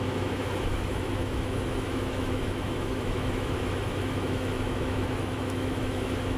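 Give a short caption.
Steady mechanical whine with a held pitch, typical of a small drone's propellers.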